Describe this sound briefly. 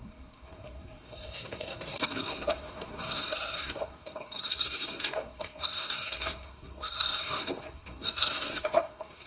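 The small blade of a Victorinox Swiss Army knife scraping and scoring around the thin aluminium wall of a drink can, in repeated rasping strokes. These give way to sharp clicks and a dense run of rapid scratching as the blade cuts the bottom of the can free.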